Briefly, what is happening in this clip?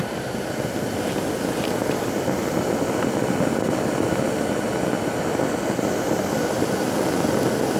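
Glitter burning and melting around a red-hot nickel ball: a steady rush of flame with a few faint pops.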